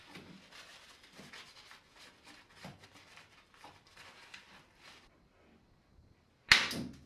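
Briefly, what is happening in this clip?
A paper tissue rubbing and wiping over a plywood ring.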